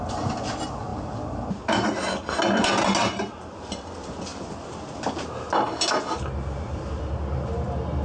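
Metal cutlery and cookware clattering and scraping in two bursts, one about one and a half seconds in and a shorter one about five and a half seconds in, with a few lone clinks between.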